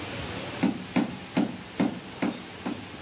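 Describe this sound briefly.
Butcher's knife chopping mutton on a wooden chopping block.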